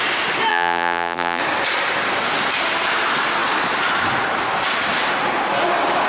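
Ice hockey rink sound during play: a steady din with occasional thuds.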